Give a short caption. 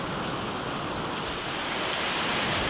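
Whitewater rapids rushing and splashing around a kayak, with spray and wind buffeting an action camera's microphone.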